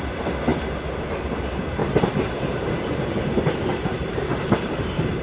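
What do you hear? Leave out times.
Train running on rails: a steady rumble with irregular clickety-clack of the wheels over rail joints.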